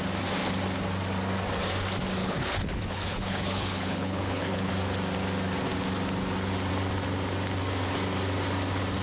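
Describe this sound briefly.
Boat engine running at a steady low drone, with wind buffeting the microphone and water rushing past the hull.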